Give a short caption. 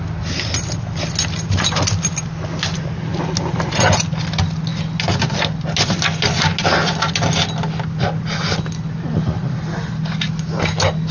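Irregular metallic jingling and scraping as a French bulldog in a metal-studded collar noses and paws at the base of a pipe, over a low steady hum.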